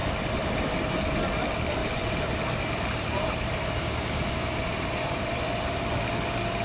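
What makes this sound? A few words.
vehicle door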